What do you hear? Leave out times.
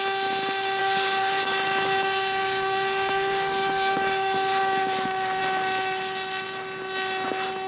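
A HobbyZone Icon RC model plane in flight: a steady whine from its electric motor and propeller.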